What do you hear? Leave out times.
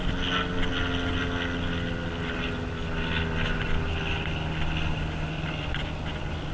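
A distant engine humming steadily.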